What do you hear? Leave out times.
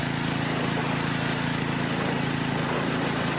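Pressure washer spraying water onto the rusted sheet metal of a 1965 VW Beetle.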